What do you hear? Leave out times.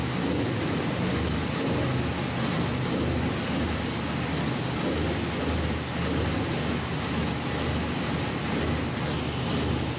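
2010 Chevrolet Camaro engine running on a chassis dyno at a steady low speed.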